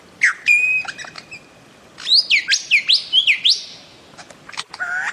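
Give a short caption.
Birds of paradise calling: runs of loud, harsh squawks and quick downward-sweeping notes, repeated several at a time with short pauses between runs.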